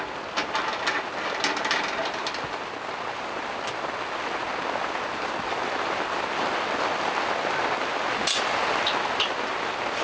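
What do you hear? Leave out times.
Steady rain.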